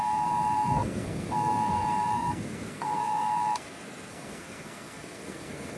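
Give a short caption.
Two-tone emergency alert attention signal from a weather radio, sounding in three bursts, one long and two shorter, over wind noise on the microphone. It is the signal that comes before a weather warning broadcast.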